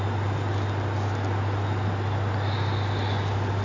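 Steady low hum over a constant background hiss.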